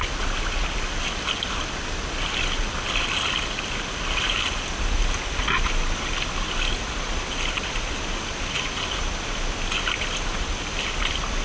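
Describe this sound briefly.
Shallow creek water running and splashing over riffles, with wind rumbling on the microphone.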